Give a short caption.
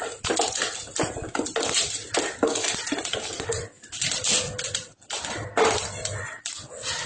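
Wooden spatula stirring fennel seeds and whole spices in a dry nonstick pot, with the seeds scraping and rattling against the pan in quick, irregular clicks as they dry-roast.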